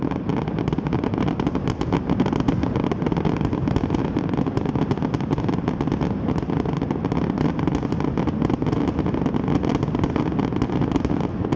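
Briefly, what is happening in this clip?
Large fireworks display going off.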